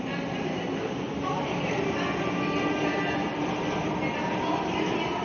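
A steady, loud rumbling noise with a woman's voice faintly under it.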